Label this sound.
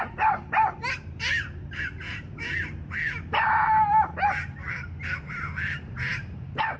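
dog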